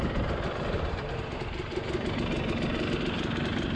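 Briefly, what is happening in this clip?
Dirt bike engine running at idle.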